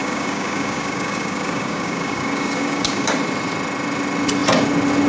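A 1978 35 mm cinema film projector running, its film drive giving a steady, fast mechanical clatter. A low steady hum joins partway through, and a few sharp clicks fall about two and a half to four and a half seconds in.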